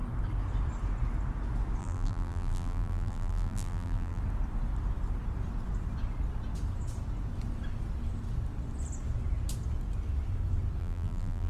Pendergrast Park, Chrysler Dr NE, Atlanta, GA, USA - Small Wooded Trail
A tiny neighborhood park with a dog trail. This recording was taken in the woods near the end of the trail. Lots of birds are heard in this recording. Airplanes and traffic in the background are also present. Plant matter can be heard dropping from the trees as the birds fly by.
[Tascam DR-100mkiii & Primo EM-272 omni mics w/ improvised jecklin disk]